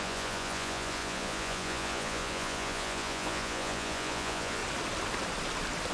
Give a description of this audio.
waterflow under the stony bridge